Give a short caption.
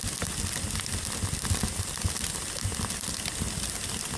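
Wood fire crackling: irregular sharp pops and snaps, some in quick clusters, over a soft low rumble of burning.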